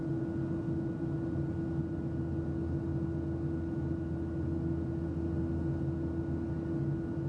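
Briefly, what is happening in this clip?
Steady drone of a Boeing 737-700's CFM56-7B jet engines heard from inside the cabin: an even rumble with a held low hum and a fainter high whine over it, unchanging throughout.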